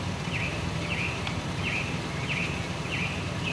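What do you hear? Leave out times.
Songbirds singing: long runs of quick chirping notes over a steady low background hum.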